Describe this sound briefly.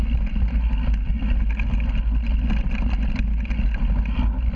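Mountain bike descending a rocky dirt trail at speed, heard from a camera mounted by the rear wheel: steady wind rumble on the microphone over the knobby tyre rolling on dirt and stones, with frequent small knocks and rattles from the bike.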